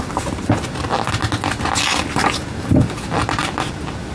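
Pages of a small paper booklet being handled and turned: faint paper rustles and flicks, with one dull knock about three seconds in.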